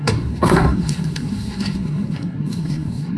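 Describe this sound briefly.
Handling noises of Korean rice cakes (tteok) and sausages being pushed onto bamboo skewers and set down on a wire rack: scattered scratchy clicks and light knocks.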